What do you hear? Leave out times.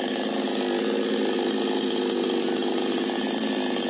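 Chainsaw cutting through a tree limb.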